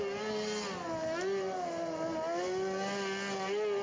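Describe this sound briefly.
Kartcross buggy's motorcycle engine revving high as it slides through a dirt corner.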